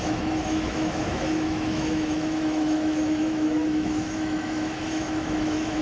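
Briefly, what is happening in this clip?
Airbus A330 airliner's twin jet engines running steadily at low power as it taxis, a constant whine over a broad rush of noise, with no rise in pitch.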